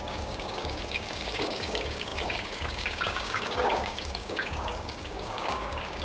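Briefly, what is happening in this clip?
Whole batter-dusted pomfret deep-frying in hot oil in a large wok: a steady, dense crackling sizzle.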